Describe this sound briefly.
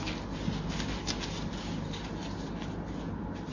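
Disposable plastic gloves crinkling in quick, irregular crackles as hands fold and press a filled pancake, over a steady low hum.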